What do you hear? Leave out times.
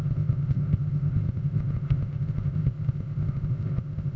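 Steady engine rumble and wind rush from a vehicle cruising along a road, unchanging throughout.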